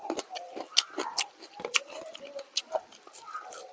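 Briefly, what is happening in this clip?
Close-miked chewing and lip-smacking of a person eating watery rice (panta bhat) by hand: quick, irregular wet mouth clicks.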